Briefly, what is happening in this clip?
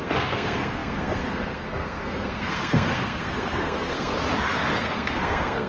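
Ice hockey skate blades carving and scraping across the ice, with scattered sharp clacks of sticks on the ice and puck.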